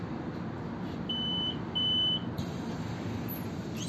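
A city bus's door-closing warning: two beeps, each about half a second long, one right after the other, over the steady rumble of the idling bus engine as the doors close.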